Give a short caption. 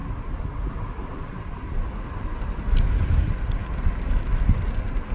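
Steady low rumble of a vehicle driving along the road, with wind noise on the microphone.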